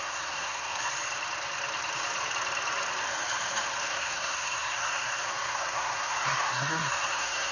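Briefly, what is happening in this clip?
Ural sidecar motorcycle's flat-twin engine idling and running at walking pace in slow traffic beside idling trucks, a steady engine sound throughout.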